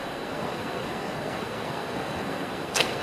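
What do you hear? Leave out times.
Steady rush of flowing creek water.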